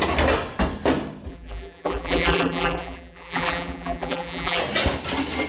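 Loose cut-off strip of sheet metal scraping and rattling against the panel seam as it is worked free by hand from behind a freshly cut and butt-welded trunk gutter, in irregular scrapes and knocks.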